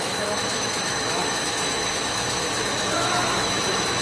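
Compound air-bubble film machine running: a steady mechanical whirr of its drives and rollers, with a constant high-pitched whine.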